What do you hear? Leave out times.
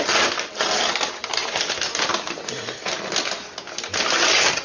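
Paper padded mailer envelope crinkling and rustling in irregular bursts as it is pulled open by hand, with the wrapped package inside being handled.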